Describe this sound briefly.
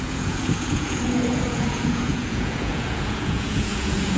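Low-floor electric tram approaching and passing close by as it pulls into a stop.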